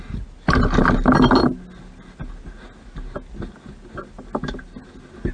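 About a second of loud rustling and scraping as hands work the seatbelt strap and floor carpet, followed by scattered light clicks and taps.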